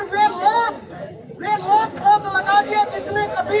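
Only speech: a man speaking into a handheld microphone, in two stretches with a short pause about a second in.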